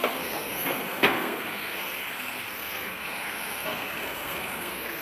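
1/10-scale electric touring cars with 17.5-turn brushless motors racing, their motors giving a high whine that rises and falls over a steady hiss of tyres on the track. A sharp knock sounds about a second in.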